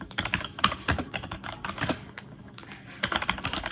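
Typing on a computer keyboard: several quick bursts of keystroke clicks with short pauses between them.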